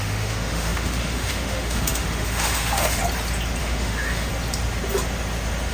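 Water trickling and dripping in a pot, with a few faint clicks, over a steady low hum.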